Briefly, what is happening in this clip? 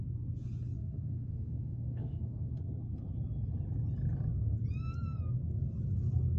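Steady low rumble of a bus's engine and tyres heard from inside the passenger cabin.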